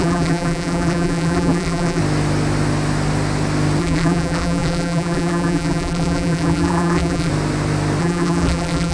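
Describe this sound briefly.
Steady electrical hum with an even hiss and no other sound: the noise floor of an old film soundtrack, with no sound of the carving work.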